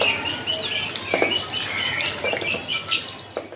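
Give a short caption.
Young chickens peeping over and over in short high chirps, with ducks dabbling their bills in a shallow water bowl.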